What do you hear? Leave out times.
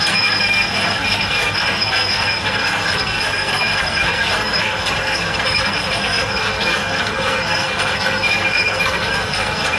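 Homemade metal lathe running steadily, driven by an electric motor through a V-belt and step pulleys, with its newly fitted change-gear train meshing: a continuous metallic running noise with a steady high-pitched whine. It is a trial run of the change-gear assembly.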